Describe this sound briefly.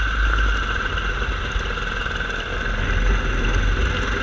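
Off-road dirt bike engine running while riding over rough ground, heard from the rider's own camera with a heavy wind rumble on the microphone.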